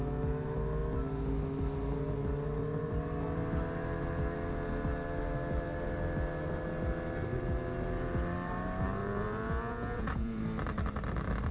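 Sport motorcycle engine heard from the rider's seat, its note climbing slowly at a steady cruise and then rising quickly under throttle about eight and a half seconds in. A sharp click about ten seconds in breaks the note, which goes on choppier after it. Wind rumbles on the microphone throughout.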